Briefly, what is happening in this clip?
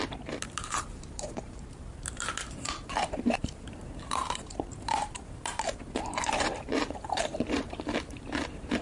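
Pickles being bitten and chewed close to the microphone: a run of crisp crunches and chewing clicks, irregular and close together.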